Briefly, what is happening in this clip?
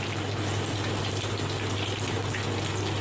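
Balls of spiced cabbage-and-mushroom mixture deep-frying in hot oil in an aluminium kadai: steady sizzling and crackling of bubbling oil, flaring up briefly a couple of times, over a steady low hum.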